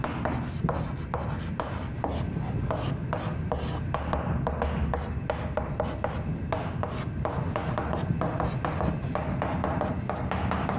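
Chalk writing on a chalkboard: an irregular series of sharp taps and short scrapes, a few per second, coming faster in the second half as lines and letters are drawn.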